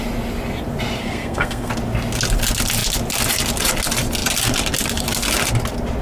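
Foil wrapper of a Panini Contenders basketball hobby pack being torn open and crinkled by hand. A quick run of sharp crackles starts about one and a half seconds in and is loudest around the middle.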